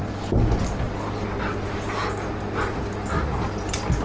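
Two golden retrievers play-wrestling: panting, short breathy snuffles and scuffling, with one loud low thump about half a second in.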